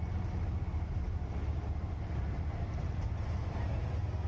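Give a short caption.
Scania N94UD double-decker bus on the move, heard from the upper deck: a steady, loud low drone from the engine and drivetrain, its note rising and falling a few times, with a faint whine over it.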